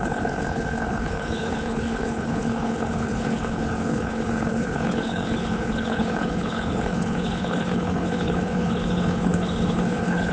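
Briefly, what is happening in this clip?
Daikin split air conditioner's outdoor unit running steadily, its compressor and fan making a hum of several steady tones, while it pumps the refrigerant down into the outdoor unit with the liquid-line valve closed and the suction pressure falling.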